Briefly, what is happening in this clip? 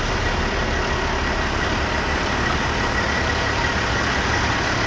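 Diesel semi-truck engines running close by.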